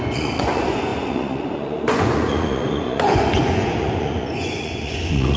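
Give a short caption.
A badminton rally in an echoing hall.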